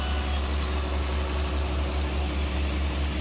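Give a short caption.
John Deere 4440 tractor's six-cylinder diesel engine running as the tractor rolls past at slow parade speed.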